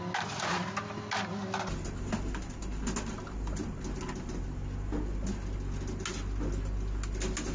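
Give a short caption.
Clicks, knocks and rattles of hands working inside a steel PC case, pulling plastic power connectors and working the CPU heatsink loose, over a steady hum.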